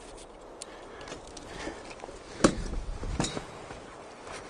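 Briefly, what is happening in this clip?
Metal frame of a heavy-duty camp stretcher being handled: scattered sharp clicks and knocks with some scraping as anti-sway bars are fitted to its legs, and a couple of duller thumps as the frame is set down and shifted.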